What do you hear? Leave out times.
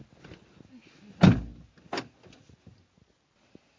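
Clicks and knocks inside a Mazda3's cabin as someone settles into the driver's seat.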